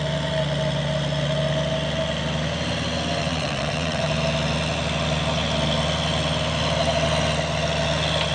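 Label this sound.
tractor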